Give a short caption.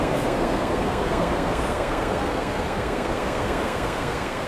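Surf washing up a sandy beach.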